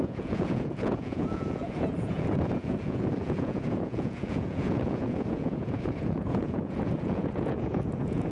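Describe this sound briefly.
Strong wind rushing and buffeting the microphone in a steady, gusting roar, in the open air near a large tornado.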